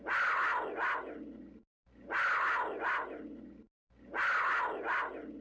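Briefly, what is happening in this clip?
A big cat's call, presented as a panther, looped over and over.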